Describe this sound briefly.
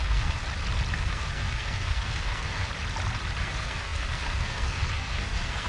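Water from a garden koi pond's waterfall and brook, splashing and trickling without pause, with a deep rumble underneath.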